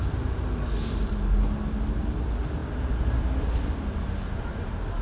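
Steady low rumble of street traffic, with a short hiss about half a second in.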